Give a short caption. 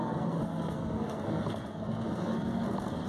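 Volvo B7TL bus's 7.3-litre diesel engine running, its note rising and falling, with a few sharp knocks.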